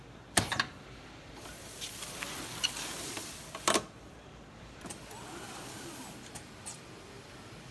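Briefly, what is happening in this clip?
Programmable pattern sewing machine (Mitsubishi PLK-J6040) cycling.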